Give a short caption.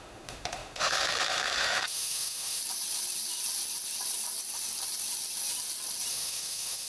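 The built-in electric burr grinder of a Beanque 3-in-1 portable coffee maker grinding coffee beans.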